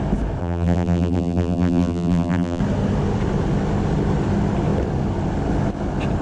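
Steady low rumble of machinery running, with a constant hum under it. It cuts off abruptly near the end.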